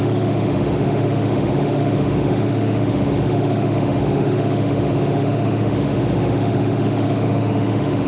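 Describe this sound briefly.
Light aircraft's engine and propeller droning steadily, heard from inside the cabin.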